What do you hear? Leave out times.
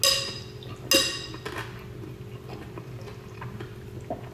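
Someone eating a bowl of instant noodles in soup: soft chewing.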